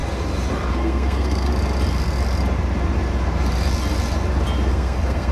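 A fishing boat's engine running with a steady low drone, under an even rush of wind and water noise.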